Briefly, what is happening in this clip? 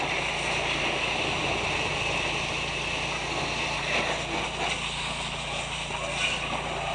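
Fire hose stream spraying water onto a burning car, a steady hissing rush of water and steam with some splashing and clatter early on. A steady low hum runs beneath.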